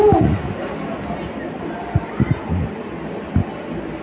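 A short high-pitched vocal cry at the very start that bends up and then drops, followed by a few soft low thumps in the second half.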